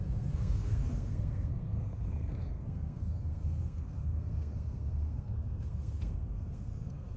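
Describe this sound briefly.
Car driving on the road.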